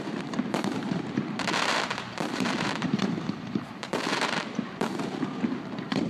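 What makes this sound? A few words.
fireworks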